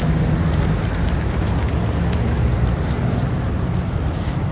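Car traffic driving by on a wide multi-lane street, heard as a steady noise, with wind rumbling on the microphone.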